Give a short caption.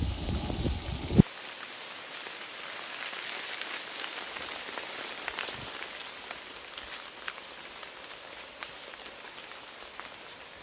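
Rain falling steadily on brush and wet leaves, an even patter with a few louder taps and knocks.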